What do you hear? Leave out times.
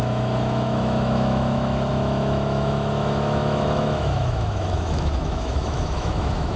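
1964 VW Beetle's air-cooled flat-four engine pulling steadily, heard from inside the cabin, its note climbing slightly.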